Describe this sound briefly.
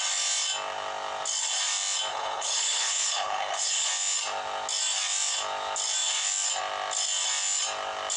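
Motor-driven grinding wheel grinding the steel teeth of a sawmill bandsaw blade as the blade is hand-fed past it one tooth at a time.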